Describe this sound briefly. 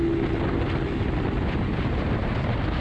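A Yamaha Mio scooter's engine runs with wind rushing on the helmet microphone while riding at speed.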